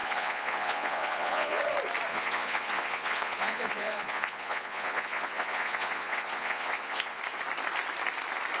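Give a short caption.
Large theatre audience applauding steadily.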